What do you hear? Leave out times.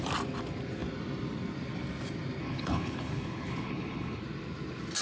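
Kitchen handling sounds: a steady low background noise.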